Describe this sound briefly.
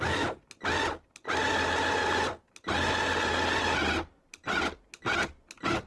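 Electric hand blender with its chopper bowl attachment, worked in pulses to cut butter and milk into flour until the scone dough turns crumbly.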